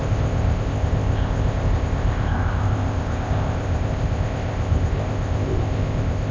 neoscenes: on the way to Darling Harbor